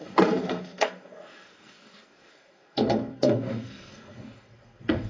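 Hand tools being handled and knocked together as a screwdriver is picked up, heard as short clattering knocks in three bunches: about half a second in, about three seconds in, and near the end.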